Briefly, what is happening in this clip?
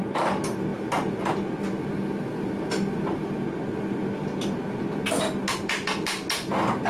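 Sharp clicks and knocks inside an electric train's cab as it stands at a platform, over a steady hum from the cab equipment.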